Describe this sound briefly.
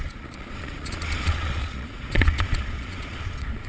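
Skis scraping and carving through soft, chopped spring snow over small moguls, with wind rumbling on the microphone and a few sharp knocks from the bumps.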